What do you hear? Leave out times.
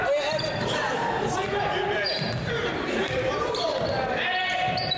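Basketball bouncing on a hardwood gym floor during play, with voices of players and spectators calling out throughout.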